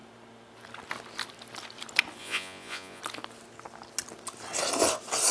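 Scattered wet, sticky clicks of gloved hands tearing apart spicy braised goat head meat. Near the end come louder wet eating sounds at the mouth as a piece is taken in and sucked.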